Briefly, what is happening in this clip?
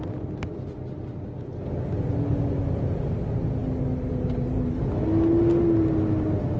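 Diesel engine of a Peterbilt semi truck heard from inside the cab while driving.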